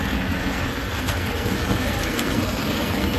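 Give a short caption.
N gauge model diesel locomotive and Megafret container wagons running along the track: a steady whirring rattle of motor and wheels on rail with a few faint clicks, slowly fading.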